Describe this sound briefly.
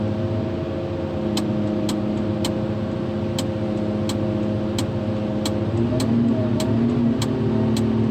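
Mobile crane engine running steadily, its note shifting a couple of times.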